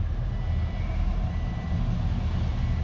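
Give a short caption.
A vehicle reversing alarm beeping at a regular pace over a loud, deep engine rumble, as vehicles manoeuvre around a beached vehicle ferry.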